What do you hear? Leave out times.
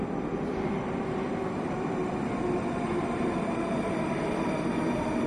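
Moscow Metro train heard from inside the car: steady running rumble and wheel noise, with a whine that slowly falls in pitch.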